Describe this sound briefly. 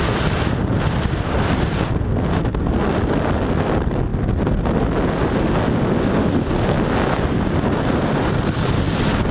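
Strong wind rushing over the microphone as the jumper falls on the SkyJump descent cable, steady throughout.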